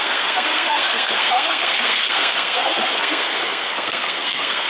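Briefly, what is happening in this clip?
Rushing water of a shallow river rapid around the canoe, a steady hiss of fast water over rocks.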